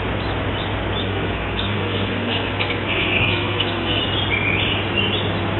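A small songbird calling in a string of short, high chirping notes, starting about one and a half seconds in and thinning out near the end, over a steady background hiss.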